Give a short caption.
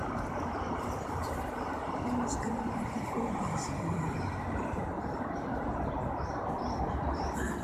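Steady urban background noise: a continuous rumble and hiss with a few faint clicks now and then.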